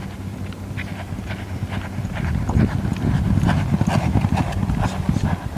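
Racehorse galloping on a dirt track: quick drumming hoofbeats that grow louder as it passes close, about halfway through, then fade as it moves away.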